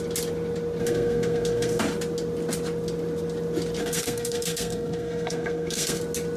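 Hands handling sliced cooked beef tongue on an aluminium-foil-lined tray: a few scattered crinkles and taps of foil, over a steady background hum.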